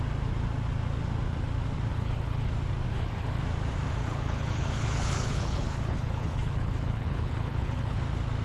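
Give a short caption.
A motorcycle being ridden, heard from the rider's camera: a steady low engine and wind rumble, with a few brief whooshes.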